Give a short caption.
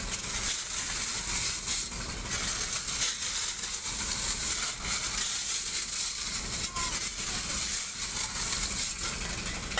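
Steel shovels scraping and digging into loose river pebbles, the gravel rattling and crunching continuously, over the low steady hum of an engine running.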